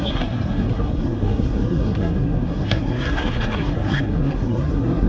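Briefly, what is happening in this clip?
Sea-Doo Fish Pro jet ski's engine running steadily, with water rushing and splashing against the hull.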